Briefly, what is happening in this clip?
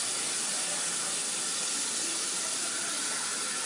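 Kitchen faucet running steadily, the stream splashing onto a small glass held under it and into a stainless steel sink.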